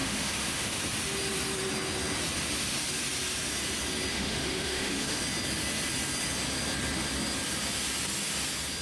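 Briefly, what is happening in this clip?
Steam locomotive and its train moving slowly past.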